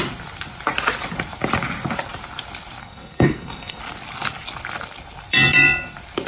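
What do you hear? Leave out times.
Kitchen utensils and cookware clinking: a few separate sharp metallic clinks and knocks with a brief ring.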